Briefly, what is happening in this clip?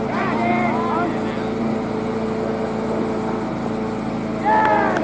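A motor running steadily at an even pitch.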